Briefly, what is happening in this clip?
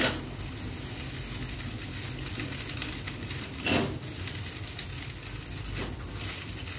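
Bihon rice noodles stir-frying in a wok: a steady sizzling hiss, broken by about ten knocks and scrapes of a metal spatula against the wok, bunched in short runs.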